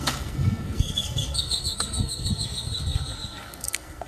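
A rapid trill of high, falling chirps, about eight a second, starting about a second in and ending shortly before the close, rising a step in pitch partway through, over a steady low rumble.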